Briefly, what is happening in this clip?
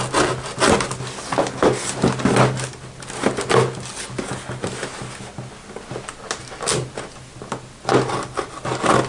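Unboxing sounds: a small knife slitting packing tape on a cardboard box, cardboard flaps scraping and rubbing, and plastic wrapping crinkling as the parts are handled, in irregular bursts of scrapes, rustles and sharp clicks.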